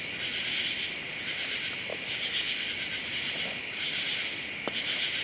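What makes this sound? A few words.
insects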